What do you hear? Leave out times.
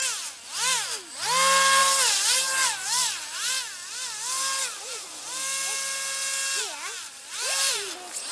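Electric motor and propeller of an AquaCraft Cajun Commander RC airboat whining. The pitch swoops up and down sharply again and again as the throttle is opened and closed, with a few steadier held stretches in between.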